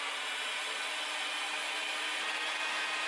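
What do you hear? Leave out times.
Electric heat gun running, its fan blowing a steady rush of air over a low motor hum.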